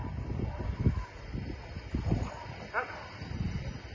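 Low thuds and rustling of a dog and handler scuffling on grass during a tug game, with one short rising yelp from the dog about three seconds in.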